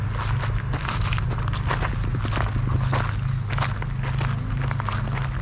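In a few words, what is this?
footsteps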